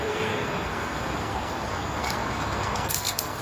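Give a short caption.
Steady wind noise on the microphone.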